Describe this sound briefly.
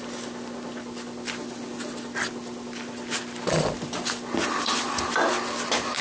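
Soft rubbing and small taps of hands handling a sewing needle, waxed thread and small veg-tan leather belt-keeper pieces on a work table.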